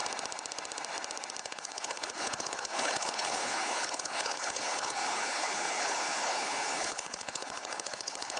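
Hand hammer striking hot steel bar stock on a steel I-beam anvil in a fast, steady run of ringing blows, drawing the tong reins down thinner. The blows are strongest near the end.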